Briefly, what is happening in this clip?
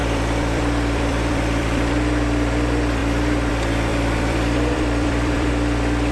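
John Deere 1025R compact tractor's three-cylinder diesel engine running steadily while its backhoe digs a trench.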